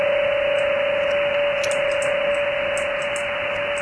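A PSK31 digital-mode signal on the 20-metre band, heard through a software-defined radio's upper-sideband audio. It is one steady tone near 600 Hz with slight flickers, over the receiver's hiss. A few faint clicks come now and then.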